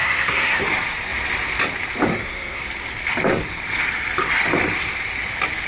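Meat pieces sizzling in hot oil in a steel karahi as they are sautéed with spices, with a metal spatula scraping and clinking against the pan several times as it stirs.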